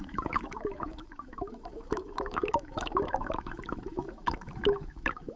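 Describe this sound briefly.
Water bubbling and gurgling, heard from underwater, as paddle strokes stir up whirlpools and bubbles.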